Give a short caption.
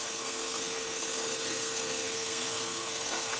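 Mini lathe running steadily while an end mill in its chuck mills a slot along an aluminium bar: a constant machine hum with a steady mid-pitched tone and a high whine over the noise of the cut.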